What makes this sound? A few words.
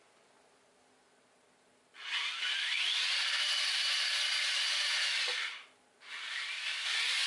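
RC tank motor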